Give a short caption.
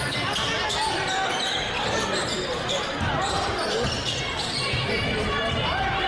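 Basketball being dribbled on a hardwood gym floor under steady crowd chatter in a large gym.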